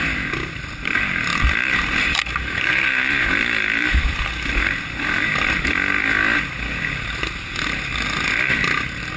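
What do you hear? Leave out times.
Dirt bike engine heard from on board, its revs rising and falling as the bike is ridden along a rough woods trail, with occasional knocks from the bike over the ground.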